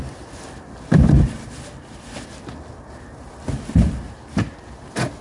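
Car tyres in plastic bags being heaved into a car's boot: a heavy thud about a second in, a sharp loud knock about four seconds in, then a few lighter knocks as they are shoved into place.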